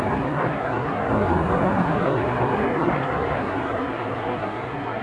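Rumble of a tall brick chimney collapsing after an explosive demolition charge: a loud, deep rumbling that surges again about a second in as the stack hits the ground, then slowly fades.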